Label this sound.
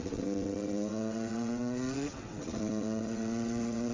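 dirt bike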